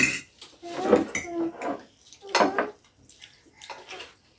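Forks clinking and scraping on plates while spaghetti is eaten: a sharp clink right at the start, then a few short bouts of clatter and scraping about a second apart.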